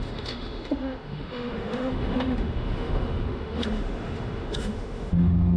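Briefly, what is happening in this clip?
Honeybees buzzing around an open hive, with sharp knocks and clicks of wooden frames and hive parts being handled.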